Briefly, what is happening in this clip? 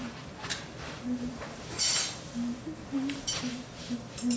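Paper napkin rustling and metal cutlery clinking as a paper-towel bib is tucked into a collar and a fork and knife are handed over: a few sharp clicks and short rustles.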